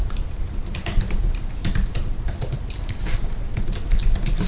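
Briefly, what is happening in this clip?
Typing on a computer keyboard: runs of quick key clicks with short pauses.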